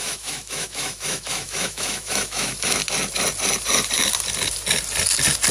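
Hand saw cutting through wood in quick back-and-forth strokes, about three a second, growing louder.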